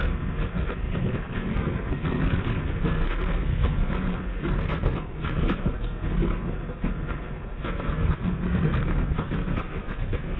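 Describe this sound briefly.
New York City IRT subway train on the 5 line running along elevated track, heard from the front cab: a loud, steady rumble and rattle of wheels and motors.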